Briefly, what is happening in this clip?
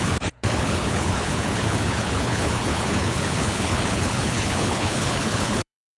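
Brown floodwater rushing and churning in a torrent, a loud steady rushing noise.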